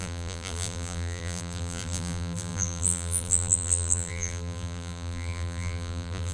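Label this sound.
forest ambience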